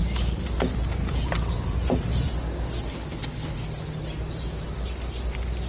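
Gloved hands working chicken pieces in a dry flour coating in a stainless steel tray, with two sharp knocks about a half and one and a half seconds in, the second louder. Birds chirp faintly over a steady low hum that cuts out near the end.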